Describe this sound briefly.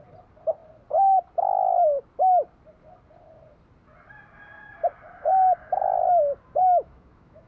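Spotted dove cooing in the deep 'giọng thổ' voice.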